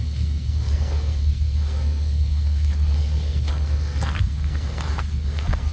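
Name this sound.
footsteps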